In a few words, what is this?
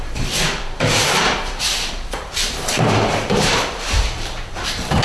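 drywall knife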